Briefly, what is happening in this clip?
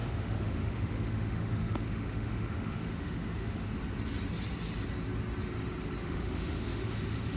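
2020 Ford Transit AWD van running steadily on a lift, a low even hum from the engine and drivetrain, with short bursts of hiss several times.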